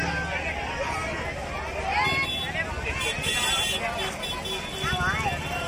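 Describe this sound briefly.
Crowd of many voices shouting and chattering over each other, with a steady low rumble underneath.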